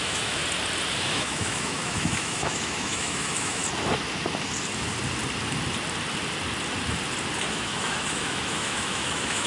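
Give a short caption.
Heavy monsoon rain pouring down steadily onto a street and vegetation, a dense hiss.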